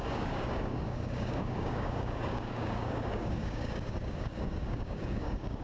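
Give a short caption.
KTM SMC R supermoto's single-cylinder engine running under way at road speed, with a steady rush of wind over the microphone. The engine note rises and falls a few times as the throttle is opened and eased.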